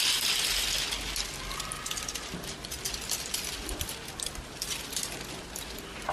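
Thin mylar film crinkling and rustling as a large sheet is handled and pulled around a wooden frame: a loud, hissy rustle at first, then light, scattered crackles.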